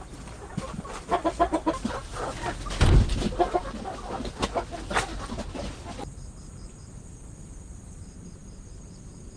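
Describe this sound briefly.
Chickens clucking in a short run of repeated calls.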